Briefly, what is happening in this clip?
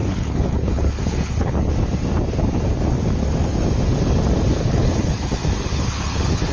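Wind rushing and buffeting over the phone's microphone while riding in a moving open-sided auto-rickshaw, over the steady rumble of its engine and tyres on the road.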